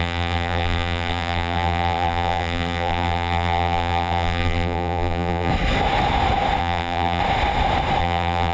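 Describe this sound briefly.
Arctic Cat ZR4000RR snowmobile running flat out across lake ice, its engine holding a steady high note under heavy wind rush on the microphone.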